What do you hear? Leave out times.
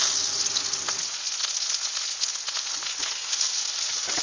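Garlic cloves and floured, prosciutto-wrapped chicken breast frying in olive oil in a nonstick pan.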